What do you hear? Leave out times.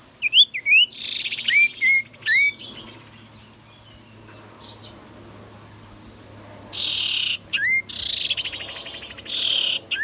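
Male common iora singing in breeding condition.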